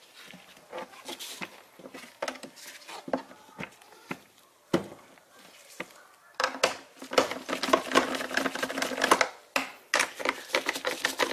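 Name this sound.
air filter cover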